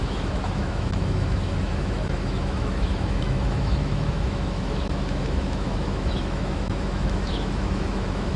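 Steady outdoor background noise with a low rumble on the microphone and a few faint short high chirps.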